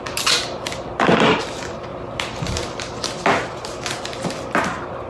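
Yellow FrogTape painter's tape being pulled off its roll: a handful of short rasps, the longest and loudest about a second in.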